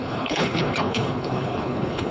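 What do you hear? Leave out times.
A metal spoon clinking and tapping against plates and sauce dishes, about ten light, irregular clicks, over a steady background hiss.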